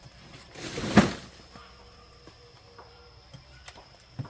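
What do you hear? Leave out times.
Leaves and branches rustling in irregular bursts as foliage is pulled and pushed aside by hand, with a few sharp cracks of stems or twigs.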